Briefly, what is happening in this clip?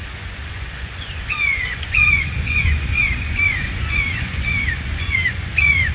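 Water sloshing and splashing around a person's legs as he wades into a shallow river, over a steady low rumble.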